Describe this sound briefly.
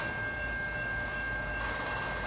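Stopped CSX freight train with covered hopper cars, standing still: a steady high whine with stretches of hiss that come and go.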